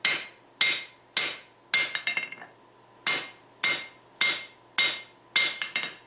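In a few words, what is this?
hammer on anvil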